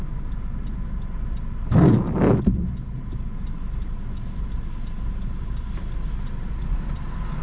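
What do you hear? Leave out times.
Car driving on wet roads in the rain, heard from inside the cabin.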